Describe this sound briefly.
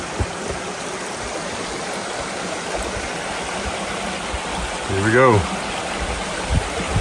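A rocky mountain creek rushing, getting steadily louder, with low thuds through the later part.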